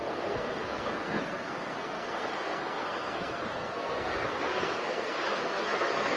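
Ocean surf washing over and through a rocky reef, a steady rushing that swells a little near the end.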